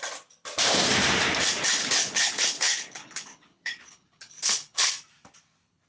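Rifle fire on a firing line: a loud report about half a second in, then a quick run of shots, a pair more past the midpoint, and a last single crack near the end.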